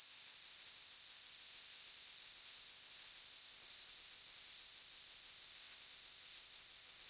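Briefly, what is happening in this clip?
Angle grinder with a wire-brush wheel running at full speed, a steady high-pitched whine, as the wire brush polishes a hand-forged steel flower.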